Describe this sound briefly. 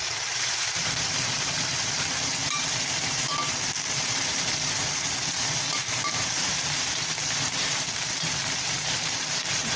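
Sliced chicken and onion sizzling in hot oil in a wok while a metal spatula stirs them, scraping and clicking against the wok now and then.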